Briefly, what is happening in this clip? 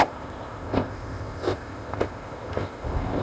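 Mouth chewing a bite of crusty baked food.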